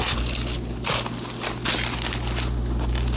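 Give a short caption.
Dry fallen leaves rustling and crunching underfoot in irregular steps.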